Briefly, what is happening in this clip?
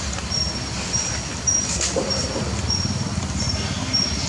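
Forest ambience.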